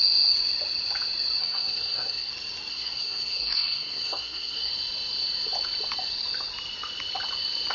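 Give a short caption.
A chorus of cricket-like insects trilling steadily at several high pitches, some voices dropping out and coming back, with faint ticks and clicks scattered through.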